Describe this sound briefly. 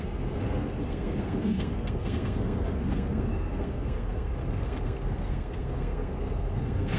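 Diesel locomotive engines running steadily as a coal train rolls along the line.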